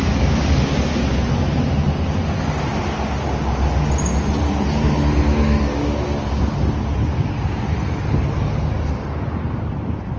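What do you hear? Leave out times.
Street traffic: motor vehicles running past.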